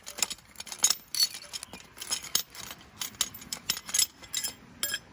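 Light metallic clinks and ticks, several a second and irregular, as the small pressure gauge is unscrewed by hand from a fire extinguisher's valve head.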